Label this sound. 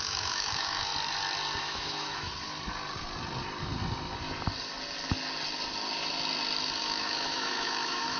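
motor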